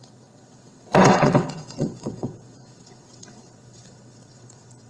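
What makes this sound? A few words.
saucepan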